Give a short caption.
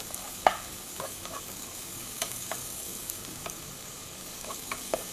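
Mixed mushrooms and salmon sizzling in butter in a frying pan, stirred with a wooden spatula.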